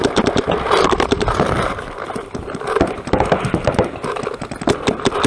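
Paintball markers firing in rapid strings of shots, about ten a second, in several bursts with short pauses between them.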